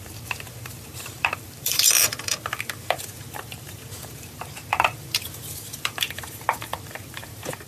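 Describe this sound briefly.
Plastic paint cups being handled: scattered light clicks and knocks as the cups are set down and their plastic lids pressed on.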